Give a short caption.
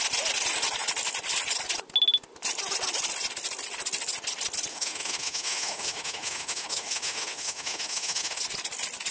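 Recorded agitated chatter of a sooty-headed bulbul (kutilang) played loud through a phone speaker as a lure call: a dense, harsh, rapid chattering.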